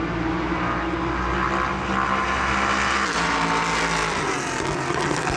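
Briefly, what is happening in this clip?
Race car engines at high revs, their pitch rising and falling as cars go by.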